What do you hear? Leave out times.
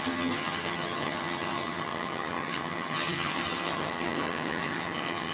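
Shoelace tipping machine running with a steady mechanical hum.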